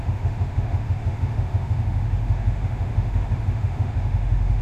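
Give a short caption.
Yamaha R15 V3's 155 cc single-cylinder four-stroke engine, fitted with an S2 racing camshaft and a Juken 5 ECU, idling at about 1,400 rpm on a dynamometer with the rear wheel stopped.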